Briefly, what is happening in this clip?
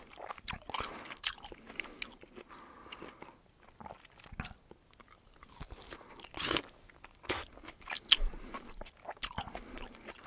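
A person eating.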